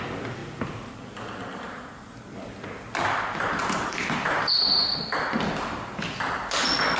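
Table tennis rally: the ball knocking back and forth between paddles and table in quick succession from about three seconds in, echoing in the hall. A short high squeak cuts through twice in the middle of the rally.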